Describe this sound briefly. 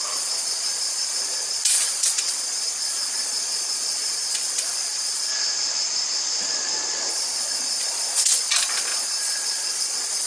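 Steady high-pitched chorus of crickets.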